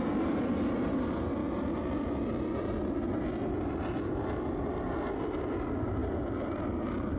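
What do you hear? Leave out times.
F-35C Lightning II's single Pratt & Whitney F135 turbofan running in afterburner through a high-G turn, a loud, steady rush of jet noise.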